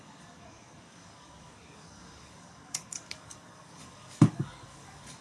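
Hand pruning tools clicking and knocking while rose cuttings are trimmed: a few light clicks about halfway through, then a sharper double knock shortly after, the loudest sound.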